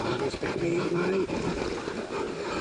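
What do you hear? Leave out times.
Pig dogs panting as they hold a caught wild boar, with rustling and crackling of flax leaves and scrub.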